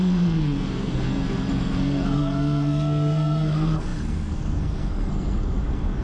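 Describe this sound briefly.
First-generation Cummins 5.9 L turbodiesel pickup under hard acceleration, heard inside the cab.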